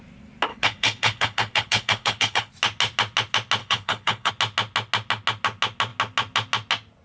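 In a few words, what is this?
wood knocking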